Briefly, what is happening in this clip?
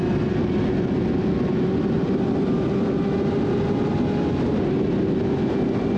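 Inline-four sport bike engine pulling hard at high speed.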